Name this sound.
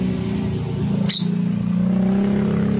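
motorcycle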